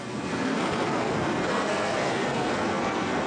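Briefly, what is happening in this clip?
Fighter jet's engines rising to a high whine.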